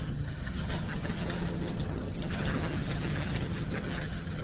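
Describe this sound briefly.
Wind buffeting the microphone of a mountain bike's ride-along camera on a fast dirt-trail descent, with tyres rolling over the trail and scattered clicks and rattles from the bike. The rush swells and eases in waves.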